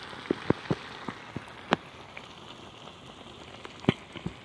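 Fish pieces frying in a small pan of hot oil over a wood campfire: a steady sizzle with scattered sharp pops and crackles, the loudest about two seconds in.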